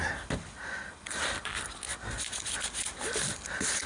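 Hands in nitrile gloves handling a newly fitted windscreen and its trim. Two sharp knocks in the first half-second are followed by scattered small clicks and rustles.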